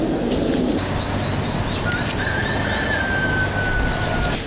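Bird calls: a quick run of short high chirps, then one long whistle that falls slightly in pitch, over steady background noise.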